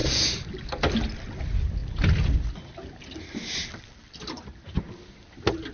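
Wind rumbling on the microphone and water lapping against a small boat's hull, with two short hissy rushes and a couple of sharp knocks near the end as fish are handled over an open chilly bin.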